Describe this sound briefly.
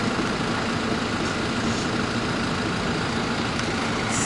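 2013 Kawasaki Z1000's inline-four engine idling steadily through an LCI Parts aftermarket exhaust, with no revving.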